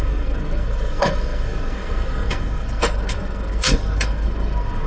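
Portable gas stove's igniter clicking as the knob is turned to light the burner: about six sharp clicks spread over a few seconds, the loudest about a second in, over a steady low rumble.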